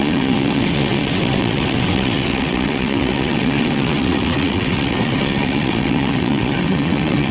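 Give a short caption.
Indian Railways passenger train rolling past a platform: a steady, loud rumble of coaches and wheels on the rails, with a few faint clicks from the wheels.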